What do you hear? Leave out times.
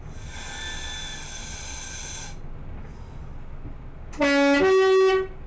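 Class 122 diesel railcar running along the track.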